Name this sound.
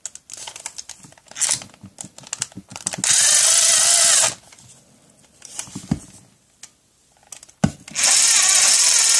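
toy screwdriver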